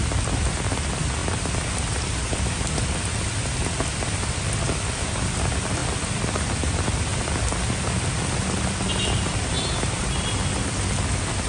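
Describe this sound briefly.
Steady rain falling on paved paths, puddles and foliage, an even hiss with a deeper rumble underneath.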